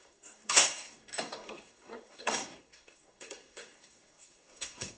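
A power plug and its cable being handled and pushed into a wall-mounted extension board: a series of sharp clicks, knocks and scrapes, the loudest about a second in.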